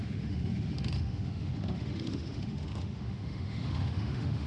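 Several cruiser motorcycles riding past one after another, their engines a loud, steady low rumble.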